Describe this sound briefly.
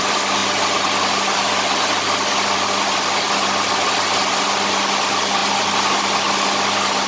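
An engine or motor running steadily at one speed, a constant drone with an unchanging pitch.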